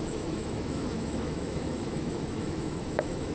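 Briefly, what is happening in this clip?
A cluster of honey bees humming steadily over their comb, with a steady high-pitched whine above the hum.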